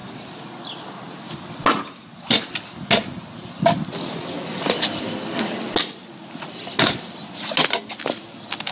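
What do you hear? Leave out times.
Stunt scooter's wheels and deck knocking and clattering on a concrete driveway and a wooden box as a rider attempts tricks: a long string of sharp, irregular knocks, some in quick clusters, with faint rolling noise between them.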